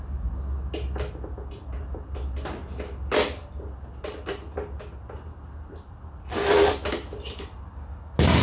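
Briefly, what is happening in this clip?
Scattered clicks and knocks of plastic and metal photocopier parts being handled during disassembly.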